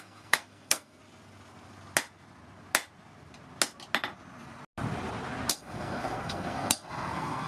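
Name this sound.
hammer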